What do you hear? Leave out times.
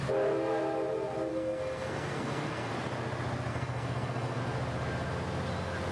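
EMD F59PHI diesel locomotive departing.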